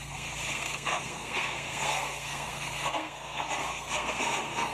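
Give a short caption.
Fire hose spraying water onto a burning car: a steady rush of spray and water striking the car, with a steady low hum beneath.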